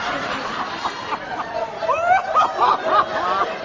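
Audience laughing and chuckling at a joke, with a few louder individual laughs standing out about two to three seconds in.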